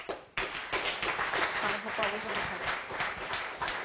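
Audience applauding: dense clapping breaks out abruptly just after the start and keeps going at a steady level.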